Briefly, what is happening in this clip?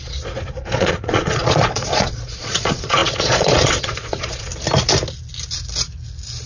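Hands picking up and pulling apart a tangle of thin metal necklace chains.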